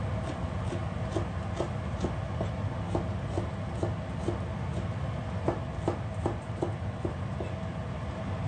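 A large kitchen knife chopping shallots on a cutting board: a steady run of knocks, about two a second, over a steady low background hum.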